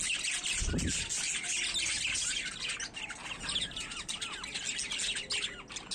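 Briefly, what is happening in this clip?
A flock of budgerigars chirping and warbling at once, a dense, unbroken high-pitched chatter from many birds.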